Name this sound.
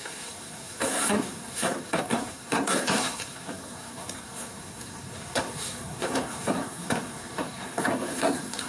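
spoon and pan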